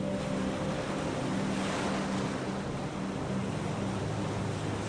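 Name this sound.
ocean waves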